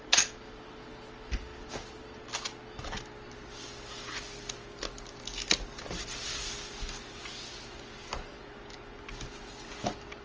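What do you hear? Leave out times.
Hands handling a large sleeved photo and its packaging.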